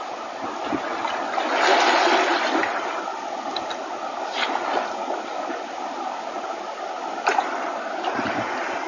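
Steady rush and gurgle of a muddy river's water, with a louder stretch of splashing and sloshing about one and a half to two and a half seconds in as a wader ducks under the surface.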